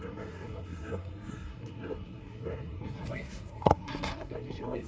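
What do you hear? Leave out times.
Indistinct voices at conversational distance, broken by a few sharp knocks.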